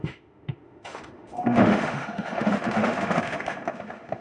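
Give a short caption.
A few light clicks.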